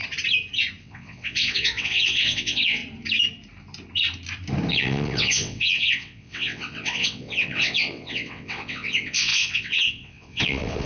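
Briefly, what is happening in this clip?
Pigeons' wings flapping and fluttering in repeated short flurries of quick strokes throughout.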